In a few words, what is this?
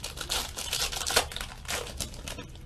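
foil wrapper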